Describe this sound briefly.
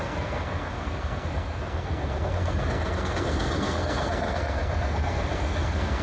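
A CN freight train's cars rolling steadily past close by: the continuous noise of steel wheels on rail from a long string of tank cars, autoracks, boxcars and hoppers.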